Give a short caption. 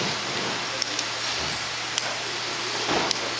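Busy assembly-floor ambience: distant voices talking over a steady electrical hum, with a few sharp clicks scattered through.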